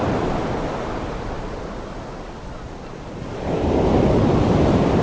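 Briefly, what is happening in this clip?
Sea waves breaking on a beach, four in turn: each a rushing hiss of surf that swells up and dies back.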